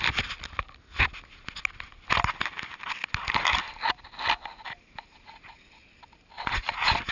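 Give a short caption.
Gloved hand handling an action camera: rubbing, scraping and knocks on the camera housing right at the microphone.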